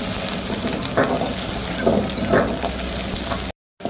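Sliced onions and green chillies sizzling in hot oil in a wok, with a spatula scraping and stirring them several times. The sound cuts out briefly near the end.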